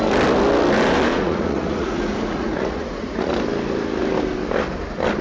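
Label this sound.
motorcycle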